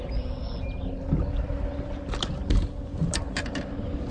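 Knocks and clicks from a just-landed largemouth bass being handled in a bass boat, the loudest a single thump about two and a half seconds in, over a steady low hum.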